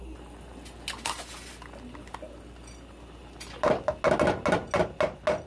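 Metal cooking utensil clinking and knocking against a pot or pan: a few light clinks about half a second in, then a quick run of about eight sharp, ringing knocks.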